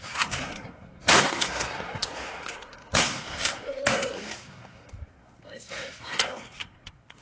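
Shotgun fired at a thrown clay target: a loud shot with a trailing echo about a second in, and a second sharp shot about two seconds later.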